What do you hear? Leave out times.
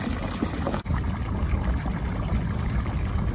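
Water trickling and running into a pond, a steady splashing hiss.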